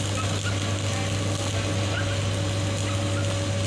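Steady low hum under an even hiss, with faint short chirps and ticks scattered through it.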